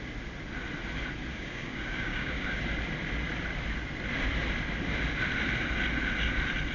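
Skis sliding and scraping over packed snow during a downhill run, with wind rumbling over the microphone. The scraping grows louder about two thirds of the way through.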